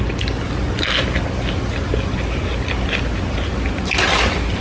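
Chewing and biting into food, the mouth sounds of people eating a sandwich and curly fries, with two short louder bite sounds about a second in and again about four seconds in.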